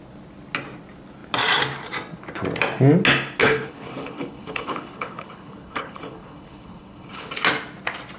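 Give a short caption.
LEGO plastic pieces clicking and rattling as they are handled and pressed together.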